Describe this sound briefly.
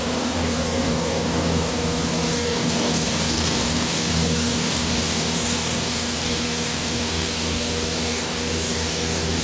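Bobcat skid-steer loader's engine running under load while its milling head attachment grinds a keyway groove into a concrete floor.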